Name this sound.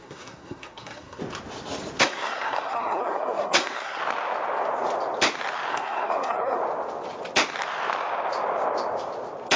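rifle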